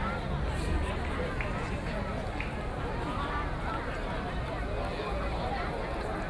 Sec., Neihu Rd., Taipei City - Festival
Walking along the lake, Very many people in the park, Distance came the sound of fireworks, Footsteps
Please turn up the volume a little. Binaural recordings, Sony PCM D100+ Soundman OKM II
Taipei City, Taiwan, April 2014